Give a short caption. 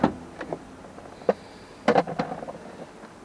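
Irregular clicks, taps and small knocks of hands and tools working on a car's dashboard and gauge cluster trim, in uneven bursts with brief pauses.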